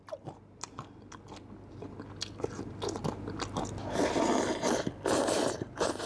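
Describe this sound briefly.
Close-miked eating: chewing and crunching, with slurping and chopsticks scraping as he shovels instant bean-curd soup with bread from a paper cup.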